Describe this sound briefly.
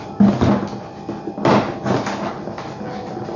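Cardboard appliance boxes being handled and moved on a glass tabletop: a few separate knocks and scuffs.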